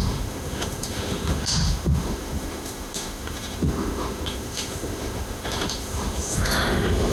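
Blue-and-gold macaw's beak working on a walnut: faint, irregular clicks and cracks of beak on shell and nut, with a few sharper ones.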